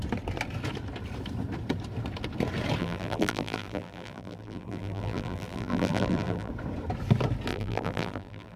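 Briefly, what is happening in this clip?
Car rolling slowly over a snow-covered road, heard from inside the cabin.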